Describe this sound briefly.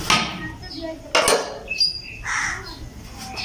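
A metal ladle stirring a watery tomato-and-potato curry in a metal wok.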